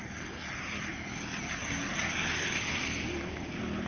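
A motor vehicle approaching, its engine hum and tyre hiss growing steadily louder.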